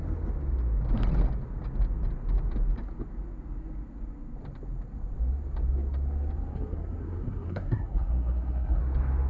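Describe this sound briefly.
Car driving at low speed, heard from inside the cabin: engine and road rumble swelling and easing with speed.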